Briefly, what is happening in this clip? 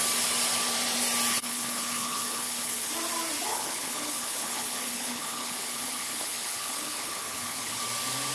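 Corded handheld electrostatic disinfectant sprayer running steadily: a constant motor whine under the hiss of fine mist.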